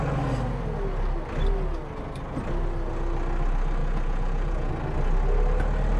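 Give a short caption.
Tractor engine heard from inside the cab, running steadily.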